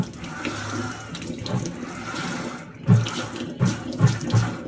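Running water pouring and splashing into a plastic bucket that already holds water, with uneven sloshing thuds.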